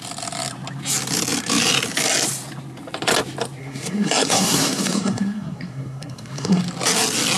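A phone rubbing and scraping against the steering wheel and column, with sharp knocks about three and a half and four and a half seconds in, over the steady hum of a 2002 Ford Escape V6 running at a rough idle that shakes the car violently.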